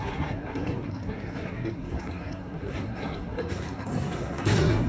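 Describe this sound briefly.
Freight cars of a manifest train rolling past close by, steel wheels running on the rail, with a rasping grind of wheel flanges against the rail.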